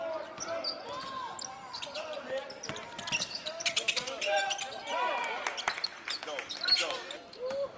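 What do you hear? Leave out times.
Live basketball play on an indoor hardwood court: the ball bouncing on the floor as it is dribbled, with sharp sneaker squeaks and players' voices.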